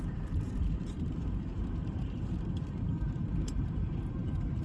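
Steady low rumble of a car heard from inside its cabin on a rainy day, with a few faint ticks of raindrops hitting the windshield.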